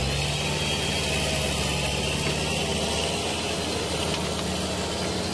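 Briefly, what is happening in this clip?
Kubota L5018 tractor's diesel engine running steadily under load while pulling a rotary tiller through paddy soil.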